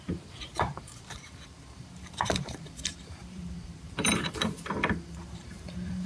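Scattered sharp clicks and knocks of a bench vise being readjusted around a knife blade, about four separate bursts. A faint steady low hum starts about one and a half seconds in.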